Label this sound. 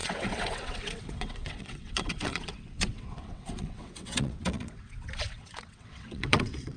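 fish splash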